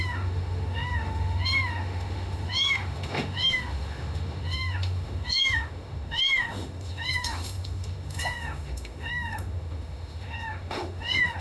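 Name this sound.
kitten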